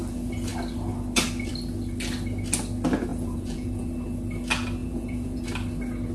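Plastic screw-on top of a personal blender cup being twisted open, giving a handful of short sharp clicks spread a second or so apart over a steady low hum.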